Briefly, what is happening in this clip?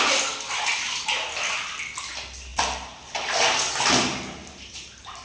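Water splashing and sloshing in a bath in irregular bursts.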